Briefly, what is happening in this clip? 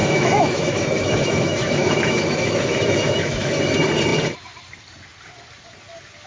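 Stone hand mill being turned, its upper millstone grinding grain into flour with a steady grating.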